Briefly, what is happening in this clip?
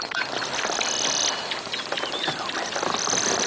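Hushed whispering from people close by.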